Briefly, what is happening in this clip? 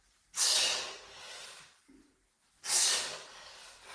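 A man's hard breathing during kettlebell wood chops.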